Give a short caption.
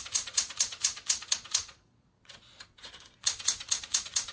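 Smith Corona Galaxie 12 manual typewriter being typed on for a type test.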